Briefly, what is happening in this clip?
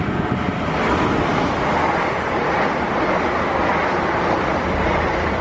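LNER high-speed express train running through the station at speed without stopping.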